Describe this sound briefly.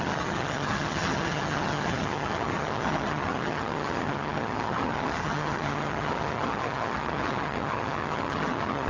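Steady city street traffic noise.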